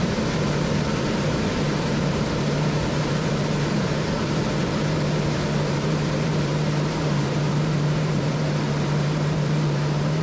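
DN Solutions Puma TT2100 CNC lathe boring the inside of a spinning brass part with a boring bar: a steady low hum with a loud, even hiss over it.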